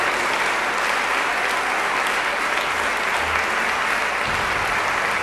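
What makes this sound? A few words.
applause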